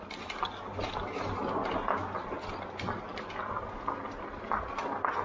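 Lectric XP e-bike's fat tyres crunching over a rough gravel track, with a dense, irregular crackle of small clicks and rattles.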